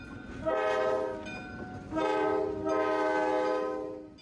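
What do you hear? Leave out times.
Diesel locomotive running past with a steady low engine rumble that slowly grows louder.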